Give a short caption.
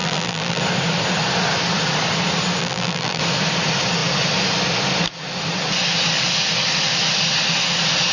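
Marine One, a Sikorsky VH-3 Sea King helicopter, with its turbine engines running steadily on the ground: a continuous low drone under a steady high-pitched turbine whine.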